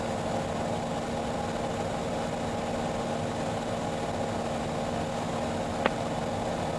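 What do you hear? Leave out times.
Cessna 172's single piston engine and propeller droning steadily in the cabin, a constant hum with several held tones. One short click late on.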